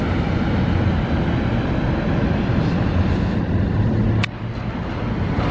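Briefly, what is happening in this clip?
Steady running rumble of an MBTA trackless trolley, an electric trolleybus, pulling away and turning, mixed with street noise and a faint steady hum.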